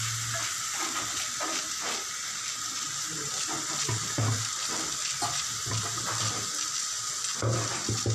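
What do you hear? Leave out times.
Boiled red lentils (masoor dal) poured into a hot pan, sizzling loudly.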